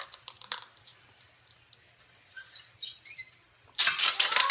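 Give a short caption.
Stan's No Tubes adhesive rim tape being pulled tight off its roll, a rapid crackling peel in two spells.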